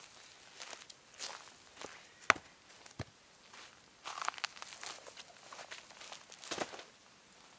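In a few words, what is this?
footsteps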